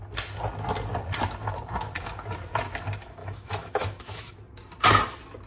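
Hand-cranked die-cutting machine rolling a plate sandwich of metal dies and cardstock through its rollers: a run of irregular mechanical clicking and rumbling, with one sharp, loud knock about five seconds in.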